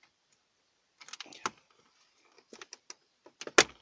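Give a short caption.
Chevrolet Aveo plastic dashboard trim bezel being pulled free by hand: scattered small plastic clicks and creaks.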